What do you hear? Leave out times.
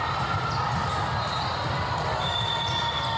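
Steady, echoing din of a large sports hall with several volleyball games going on: a hubbub of distant voices and play, with a few short high-pitched squeaks over it.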